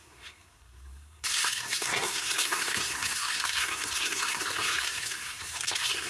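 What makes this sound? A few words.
running water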